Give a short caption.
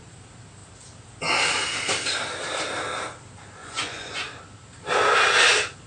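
A man breathing hard while straining through bodybuilding poses.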